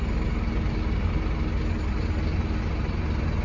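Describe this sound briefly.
Scania N310UA articulated city bus with a Volgren body and ZF Ecomat automatic gearbox under way, heard from inside the passenger cabin: a steady low engine drone mixed with road and body noise.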